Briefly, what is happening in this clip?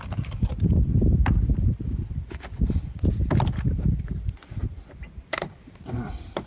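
Hands handling a cardboard oil filter box and a plastic motor oil jug: rustling and rumbling handling noise with a scatter of sharp clicks and knocks.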